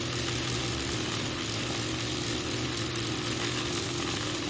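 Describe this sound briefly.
RANEW 130 zigzag embroidery machine running steadily as it stitches free-motion embroidery, with a continuous motor hum.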